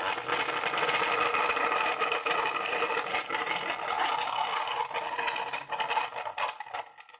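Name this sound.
blender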